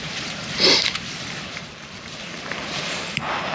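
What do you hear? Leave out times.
Rustling and crunching in campfire ash as a firelighter cube is set down and handled.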